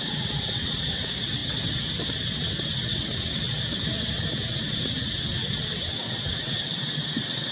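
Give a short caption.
Steady, high-pitched chorus of insects buzzing without a break.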